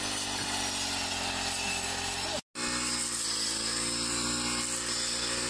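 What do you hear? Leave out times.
Small petrol engine of a hand-operated wheat-cutting machine running, its pitch sagging and rising again and again.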